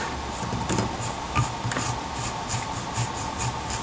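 Small bristle brush lightly stroking craft-fur fibers on a wire dubbing brush: a faint, even run of soft brushing strokes, about three a second.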